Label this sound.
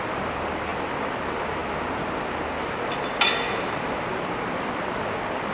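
wire rope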